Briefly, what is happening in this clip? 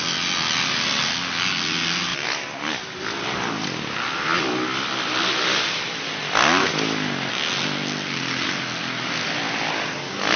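Several motocross dirt bikes racing on a dirt track, their engines revving up and falling back again and again, growing loudest each time a bike passes close.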